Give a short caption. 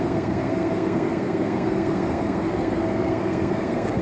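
Steady mechanical hum, like fan or air-conditioning equipment, with a low and a higher steady tone held throughout and no change in level.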